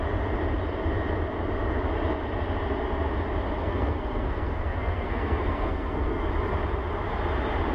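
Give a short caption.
Jet engines of a Boeing 747-400 freighter running as it moves on the ground: a steady, even rumble with a hiss above it.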